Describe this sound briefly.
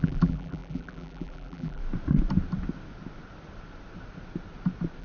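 Dull knocks and thumps of handling on a small fishing boat.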